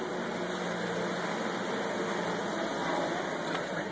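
Steady ambient background noise, an even low hum with hiss and no distinct events.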